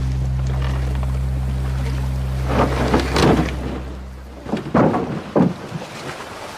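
Oars of a wooden rowing boat splashing and knocking in the water: a flurry of strokes about halfway through and two sharp strokes near the end. Under it a low steady drone, held from the film's score, fades out about two-thirds of the way in.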